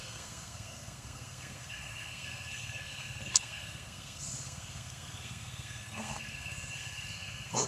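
Forest ambience: a high buzzing drone that stops and starts, over a low steady hum. A sharp click comes about a third of the way in, and a couple of brief short calls come near the end.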